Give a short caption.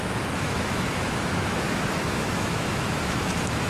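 A large waterfall and rapids in flood, swollen muddy water pouring over the falls with a steady, even rushing.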